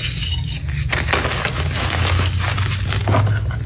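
A disc of reformed gym chalk pressed and crumbled between the thumbs: soft crackling with a few sharp cracks, about a second in and again past three seconds. A steady low hum runs underneath.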